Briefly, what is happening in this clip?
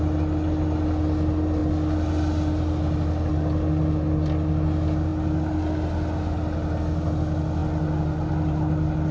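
Vintage threshing machine running steadily as wheat sheaves are fed into it: a constant mechanical hum with one strong steady tone, mixed with the steady running of the tractor engine that drives it by belt.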